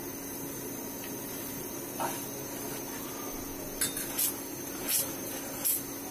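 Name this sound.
spatula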